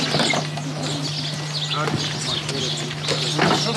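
Outdoor background of distant voices and a few bird chirps over a steady low hum, with short snatches of speech about halfway through and near the end.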